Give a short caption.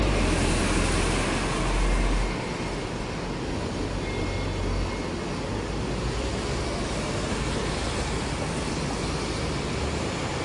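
Ride noise of a Hong Kong double-decker tram heard from its upper deck, mixed with street traffic: a steady rumble.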